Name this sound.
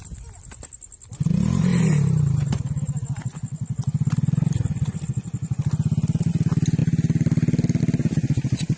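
motorcycle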